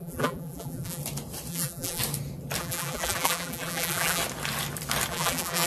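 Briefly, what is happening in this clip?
Plastic packaging crinkling as packets of syringes and needles are handled and pulled out of a plastic bag.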